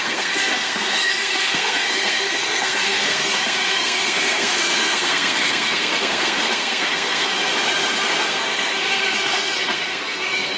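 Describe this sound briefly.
A freight train of tank cars rolling past at trackside.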